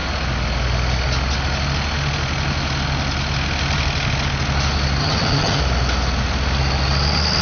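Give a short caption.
Case IH 956XL tractor's six-cylinder diesel engine running steadily as it pulls a working Criap Midi-Baler 85 baler-wrapper.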